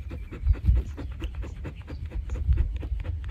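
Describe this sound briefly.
A dog panting steadily with its mouth open: quick, even breaths in and out.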